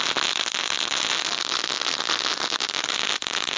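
Category 1 ground firework burning on concrete, giving off a continuous hiss packed with rapid crackling.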